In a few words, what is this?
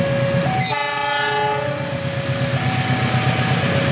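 train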